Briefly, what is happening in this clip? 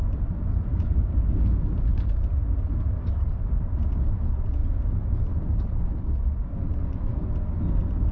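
Volvo B11R multi-axle bus travelling on the road: a steady, low rumble of engine and tyres, with scattered light rattles and clicks.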